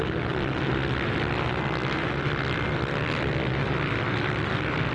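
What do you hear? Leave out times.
A pack of motocross dirt bikes racing, many engines running at once, their pitches rising and falling as the riders throttle on and off.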